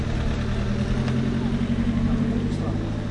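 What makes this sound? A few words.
vehicle engine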